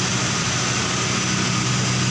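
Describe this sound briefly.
A steady low machine hum over a constant hiss.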